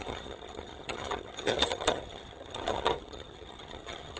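Footsteps crunching through dry leaves and twigs, uneven steps coming down a steep slope.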